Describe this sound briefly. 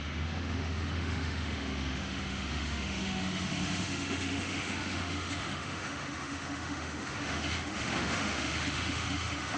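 Bedford truck's diesel engine running steadily at low speed as the loaded truck moves slowly.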